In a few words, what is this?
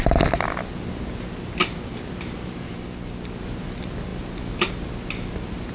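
archery gear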